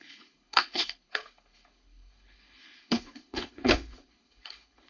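Hard plastic clicks and knocks as the dust bin of a Coredy R750 robot vacuum is taken out and handled. There are several sharp snaps, the loudest a little past the middle, with low thuds between them.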